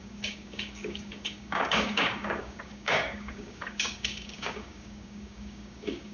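A dog stepping into a wire crate: scattered clicks and rattles of paws on the crate floor and bedding, with a sharp metallic clatter about two and a half seconds in and a few more clicks after it. A faint steady hum sits underneath.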